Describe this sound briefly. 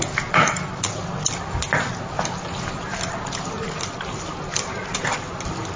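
A spatula scraping and knocking against a pan while minced mutton is stirred and sautéed.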